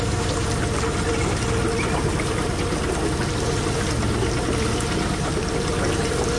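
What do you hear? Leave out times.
Steady rushing water noise with a faint, even hum beneath it.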